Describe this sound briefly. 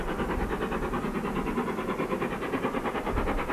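Mainline steam locomotive and its train running along the rails: a steady, continuous noise throughout.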